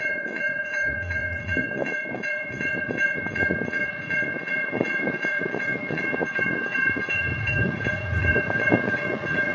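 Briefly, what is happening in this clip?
Grade-crossing warning bell ringing with even repeated strikes while freight cars clatter over the rails.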